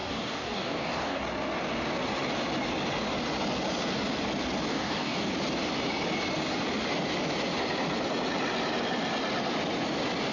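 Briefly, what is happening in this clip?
Freight train of container wagons hauled by an EF210 electric locomotive passing at speed, its wheels running over the rails in a steady loud rumble.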